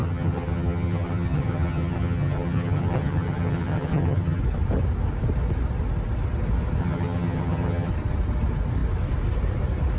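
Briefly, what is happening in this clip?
Road and wind noise inside the cab of a moving Chevrolet pickup, with small clicks and rattles.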